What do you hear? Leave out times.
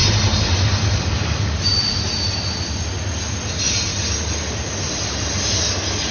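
Double-stack intermodal freight train rolling past on curved track, its wheels squealing in several high-pitched, shifting tones over the low rumble of the passing cars.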